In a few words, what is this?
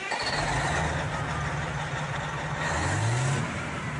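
engine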